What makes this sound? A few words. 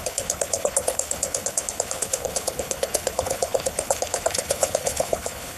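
porcupine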